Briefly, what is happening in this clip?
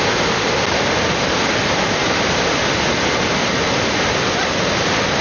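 Steady, loud rush of a waterfall: river water cascading over stepped travertine ledges into pools.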